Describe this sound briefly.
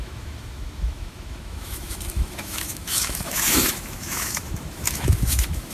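Footsteps and rustling as someone walks around outdoors holding the recording phone, over a low rumble.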